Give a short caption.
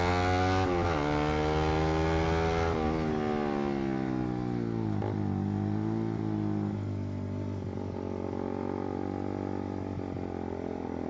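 Suzuki GSX motorcycle with a short Pro Liner aftermarket exhaust, under way.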